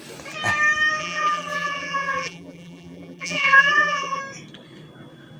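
Stray tomcat meowing twice: a long cry of nearly two seconds that sinks slightly in pitch, then about a second later a shorter, wavering one.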